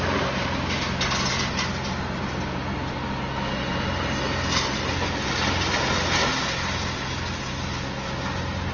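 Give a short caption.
450C LC hydraulic excavator's diesel engine running steadily while its arm tears into a demolished building, with crunching and scraping of debris.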